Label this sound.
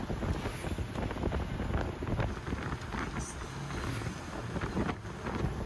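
wind noise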